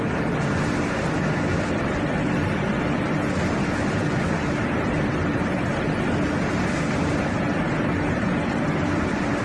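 A line of vertical pellet mills running together: a steady, loud machinery din with a faint hum running through it.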